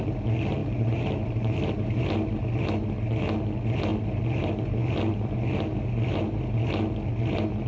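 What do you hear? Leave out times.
Supercharged, cammed 355 small-block Chevy V8 in a straight-piped 1984 Oldsmobile Cutlass, cold-started after winter.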